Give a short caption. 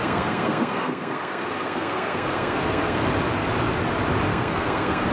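JR Freight EF65 2000-series electric locomotive standing with its pantograph up: a steady whirring hiss with a faint thin whine running through it.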